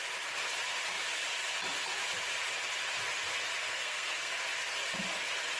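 Beef slices frying in hot lard in a pan: a steady sizzle, with a single sharp click of a utensil about one and a half seconds in.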